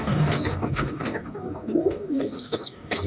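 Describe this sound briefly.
Domestic pigeons at a nest with a squab.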